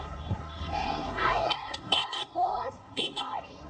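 A high-pitched voice calls out in short, gliding exclamations over a steady low rumble of street traffic. A quick run of short, high beeps sounds in the first second.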